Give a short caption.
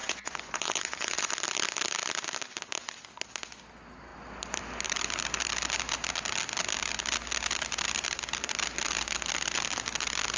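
Paparazzi novelty camera fountain firework burning.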